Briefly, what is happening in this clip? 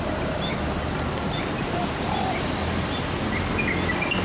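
Yellow-vented bulbul (trucukan) singing.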